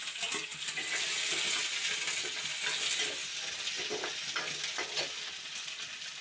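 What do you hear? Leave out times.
Sliced onions sizzling in hot oil with cumin in a metal kadhai, stirred with a steel ladle that scrapes and clicks against the pan.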